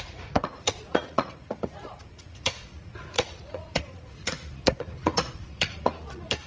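Heavy butcher's cleaver chopping beef on a wooden chopping block: sharp, uneven chops, about two to three a second, with a short pause about one and a half seconds in.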